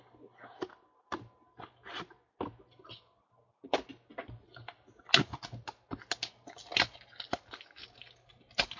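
Cardboard trading-card boxes being handled and opened: a run of irregular clicks, taps and knocks, with a burst of rustling near the end.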